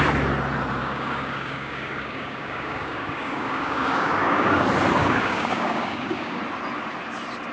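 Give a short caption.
Road traffic passing.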